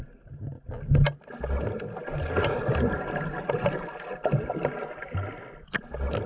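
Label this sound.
water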